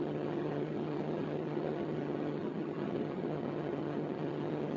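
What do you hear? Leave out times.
Forge burner and blower running with a steady rushing noise and no hammer blows.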